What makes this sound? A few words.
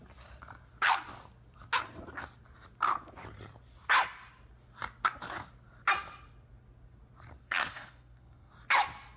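dog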